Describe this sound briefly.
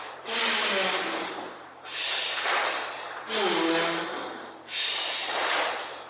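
A person breathing heavily and rhythmically.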